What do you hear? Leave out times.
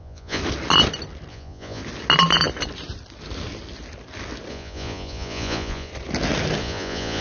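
Glass beer bottles clinking against each other as they are dropped into a plastic rubbish bag.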